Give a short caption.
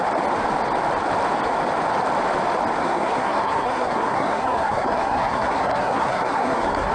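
A fast, shallow mountain creek rushing steadily over rocks.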